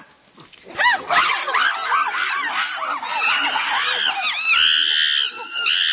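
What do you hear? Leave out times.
Chimpanzees calling.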